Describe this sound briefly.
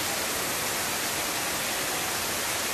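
Small waterfall: thin streams of water falling down a rock face and splashing, a steady, even, high-pitched hiss.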